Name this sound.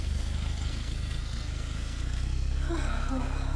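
car engine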